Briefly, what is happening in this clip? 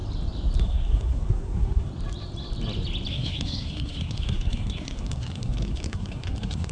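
Birds chirping in several short spells over a wood fire crackling with scattered sharp pops.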